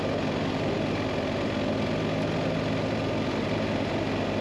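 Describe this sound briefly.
BMW GS Adventure motorcycle engine running at road speed under a steady rush of wind.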